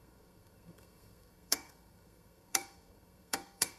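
Hammer tapping a pin punch to drive a pin into an aluminum silencer monocore: four sharp metallic strikes, each with a brief ring, the last two close together.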